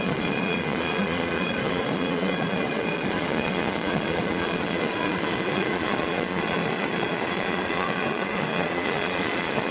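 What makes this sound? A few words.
crossing bell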